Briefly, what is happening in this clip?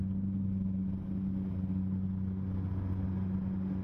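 Twin Pratt & Whitney PT6A turboprop engines of a Beechcraft King Air, heard from inside the cabin while the plane taxis on the ground.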